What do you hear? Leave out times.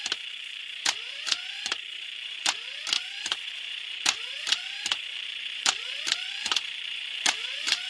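Retro Nishijin Red Lion wing-type pachinko machine.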